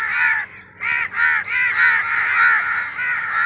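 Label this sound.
bird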